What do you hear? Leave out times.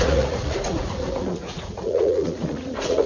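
Alföldi-Körösi tumbler pigeons cooing over and over, several birds' coos overlapping, with a few faint knocks.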